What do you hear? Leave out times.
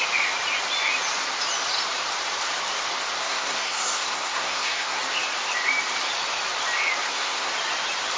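Light rain falling steadily in woodland, an even hiss. Birds chirp now and then over it.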